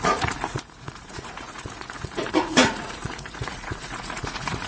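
Pan of Maggi noodles and vegetables boiling hard, a steady crackling bubble with a wooden spatula stirring through it. A couple of louder short clatters come about a quarter second in and again near the middle.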